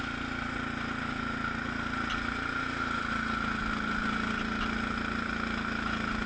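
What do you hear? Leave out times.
Allis-Chalmers HB-112 garden tractor engine running steadily while the tractor drives a 48-inch Sweepster rotary broom through snow, with a steady high whine over the engine note.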